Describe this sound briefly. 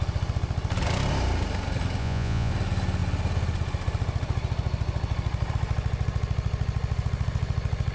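Suzuki Burgman 400 scooter's single-cylinder engine running steadily at high revs during a burnout, with the rear tyre spinning on the concrete.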